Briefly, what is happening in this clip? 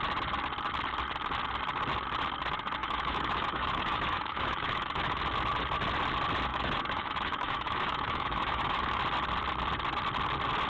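Steady, loud rushing and rattling from a hardtail mountain bike descending a rough stony track: wind buffeting the bike-mounted camera's microphone, mixed with the frame and tyres juddering over loose stones.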